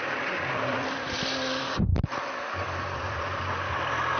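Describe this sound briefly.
Battery-powered toy Shinkansen bullet train running on plastic track, its small motor whirring and its wheels rattling steadily.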